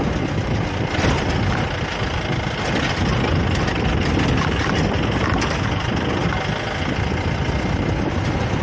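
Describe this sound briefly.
Steady, loud roar of a waterfall's rushing, falling water.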